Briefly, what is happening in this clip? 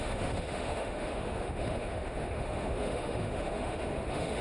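Wind buffeting a pole-mounted GoPro camera's microphone during a tandem paraglider flight: steady, loud wind noise.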